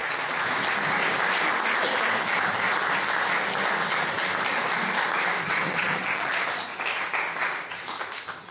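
Audience applauding steadily, the clapping thinning out and tapering off over the last couple of seconds.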